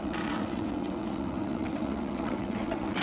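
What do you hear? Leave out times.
JCB backhoe loader's diesel engine running steadily under load, with scattered sharp knocks and scraping as the bucket digs into and breaks rock.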